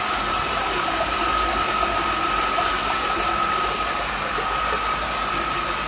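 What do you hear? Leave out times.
Lab-scale high-shear batch mixer running: a steady electric motor whine over liquid churning in a bucket.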